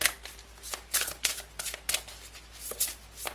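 A deck of large tarot cards shuffled by hand, packets of cards slid and slapped from one hand over the other: a run of short, irregular card strikes about three a second.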